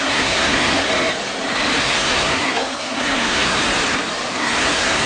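Industrial mattress tape-edge sewing machine running as it sews along a mattress edge, a loud hissing mechanical noise that comes in about four spells of a second or so, dipping briefly between them.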